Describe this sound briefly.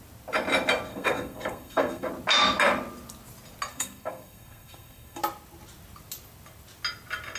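Steel hand tools and hardware clinking, with runs of quick clicking, in several bursts as nuts are run down on the U-bolts clamping the rear axle to the trailing arms; the nuts are being snugged, not yet torqued.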